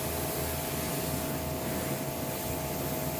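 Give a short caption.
Pressure washer running with a steady whine and low pulsing hum from its motor and pump, its water jet hissing as it sprays down the car.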